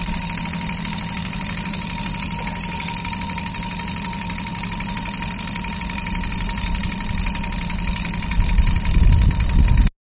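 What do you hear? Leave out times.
Small metal model Stirling engine running steadily, its piston and flywheel mechanism making a fast, even mechanical ticking clatter.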